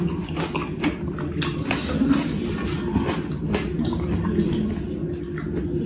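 Wet mouth smacks and sucking as fingers are licked clean after eating with the hands, then fingers wiping gravy off a tilted plate, in many short clicks and smacks.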